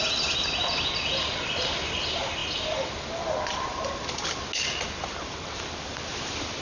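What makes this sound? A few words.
crow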